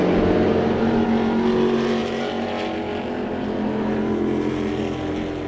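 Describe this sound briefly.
GT race car engines running through a corner.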